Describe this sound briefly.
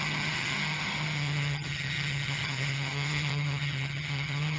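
Kawasaki rescue watercraft (jet ski) engine running under throttle through whitewater rapids. Its note steps up and down as the throttle changes.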